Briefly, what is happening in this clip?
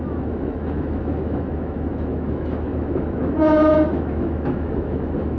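Diesel train running along the line, a steady rumble with occasional faint clicks from the rails.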